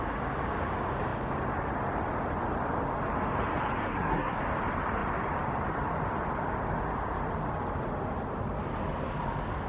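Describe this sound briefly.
Steady noise of road traffic, a continuous wash of passing cars with no single vehicle standing out.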